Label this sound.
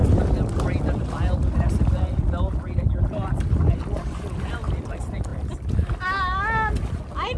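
wind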